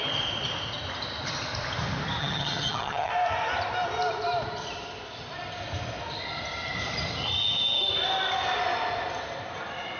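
Volleyball rally in a reverberant sports hall: the ball is struck several times with sharp slaps, shoes squeak on the wooden court, and players call out.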